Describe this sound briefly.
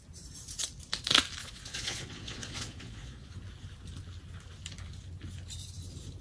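Chunks of dyed chalk crushed and crumbled in a bare hand, gritty crunching as they break into powder, with a handful of sharp snaps.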